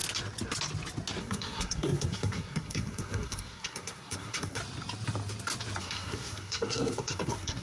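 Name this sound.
knocking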